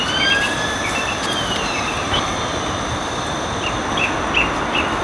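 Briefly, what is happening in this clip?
Outdoor background: a steady rush of distant traffic with birds.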